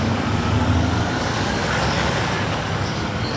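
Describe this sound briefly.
Diesel engines of tractor-trailers running as they pass in slow traffic.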